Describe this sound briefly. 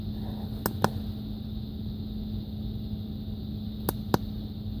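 Plastic buttons of a Konnwei KW806 OBD2 code reader clicking under a thumb, in scattered groups of two or three quick presses, over a steady low hum.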